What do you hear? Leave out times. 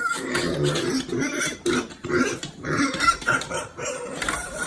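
Pig grunting as it pushes its head through a small plastic pet door.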